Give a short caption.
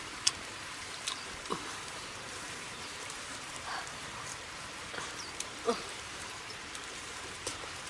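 Close-up eating sounds: wet lip smacks, chewing and fingers picking at grilled fish, heard as scattered short clicks and smacks with no talk.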